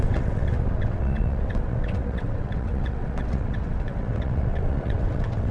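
Motorhome engine and road noise heard from inside the cab while driving slowly: a steady low rumble. From about a second in, a light, even ticking runs alongside it, about three ticks a second.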